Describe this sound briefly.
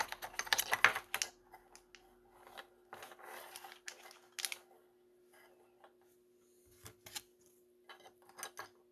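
Rustling of plastic-wrapped card packs and clicks of hard plastic card holders and stands being handled.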